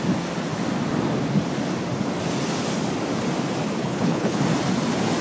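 Heavy storm surf breaking on rocks and washing up against a concrete seawall, a steady rush of sea with a brighter hiss of foam about two and a half and four and a half seconds in.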